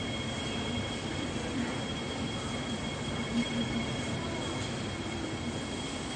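MTR metro train running: a steady low rumble with two constant high-pitched tones over it.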